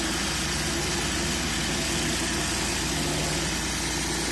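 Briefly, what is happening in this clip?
Plate compactor powered by a 5 hp Greaves single-cylinder diesel engine, running loud and steady as the vibrating plate is walked across dirt.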